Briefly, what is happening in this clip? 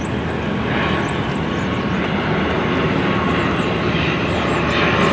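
Engine drone of a passing aircraft.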